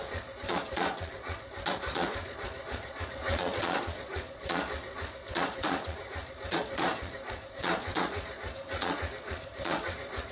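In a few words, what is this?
power hammer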